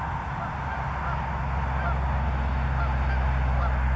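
Many overlapping distant bird calls over the low, steady rumble of highway traffic, which swells about one and a half seconds in.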